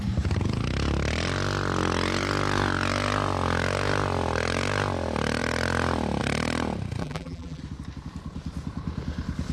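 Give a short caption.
ATV engine revving hard over and over, its pitch climbing and dropping with each burst, as the machine is driven to spin its way out of a deep snow drift.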